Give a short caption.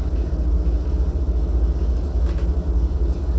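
Steady low rumble of distant ocean surf.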